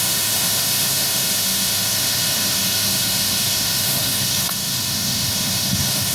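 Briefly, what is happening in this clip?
New Holland combine harvester running steadily while cutting grain.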